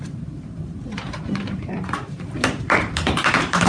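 A small group clapping. Scattered claps build to loud, dense clapping about two and a half seconds in.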